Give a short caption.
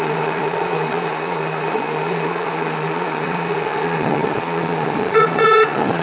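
A BART Fleet of the Future train stands at the platform with a steady electrical hum from its equipment.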